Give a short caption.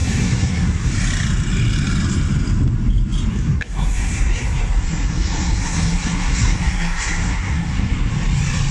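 Steady low rumble of a car's engine and tyres, heard from inside the moving car, with city traffic going by outside.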